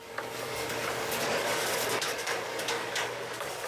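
Electromechanical crossbar telephone exchange equipment at work: relays and crossbar switches clicking irregularly over a steady hum and hiss.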